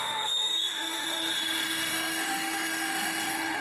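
Several long, steady horn tones at different pitches sounding together and overlapping, over crowd noise in a large sports hall.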